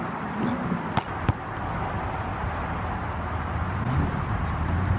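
A basketball hits the hoop twice in quick succession about a second in, over a steady outdoor rumble; the sound cuts off suddenly near the end.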